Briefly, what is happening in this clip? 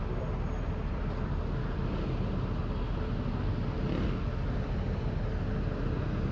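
Road traffic.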